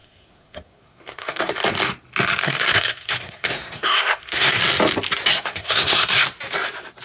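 A knife sawing through a styrofoam ball: a run of scraping, crunching strokes that starts about a second in.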